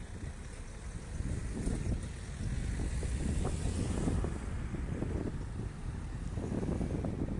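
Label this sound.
car horn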